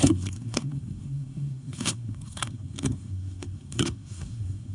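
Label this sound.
slime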